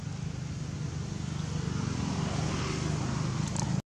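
Steady low engine drone, cutting off abruptly near the end.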